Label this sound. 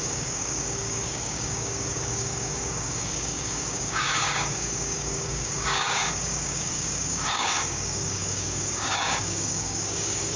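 breathing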